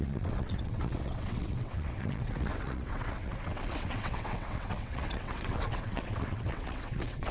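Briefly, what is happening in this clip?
Wind buffeting the camera microphone during a fast mountain-bike descent, over the knobby tyres rolling on a dirt trail and the bike rattling over bumps in frequent sharp ticks.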